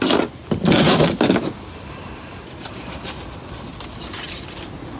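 Paper rustling and rubbing under a hand, in two short bursts with a sharp tap about one and a half seconds in, then faint small ticks and rustles of handling.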